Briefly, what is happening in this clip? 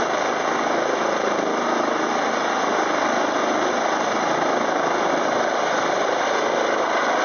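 Eurocopter EC135 rescue helicopter taking off and climbing overhead: its twin turbine engines, main rotor and Fenestron tail rotor running at take-off power, a loud, steady noise throughout.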